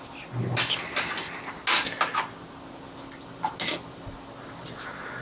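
Flat hake brush being worked in the mixing well of a metal watercolour palette tin: a few light taps and clicks, the sharpest about two seconds in and a quick pair near the end.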